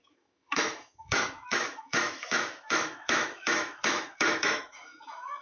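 Hammer blows, about eleven in a row at roughly two to three a second, driving a part of a car's steering assembly into place during a steering bushing repair; they stop about a second before the end.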